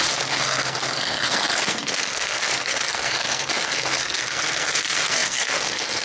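Aluminium foil, lined with parchment paper, being folded and pressed flat by hand: a continuous, irregular crinkling.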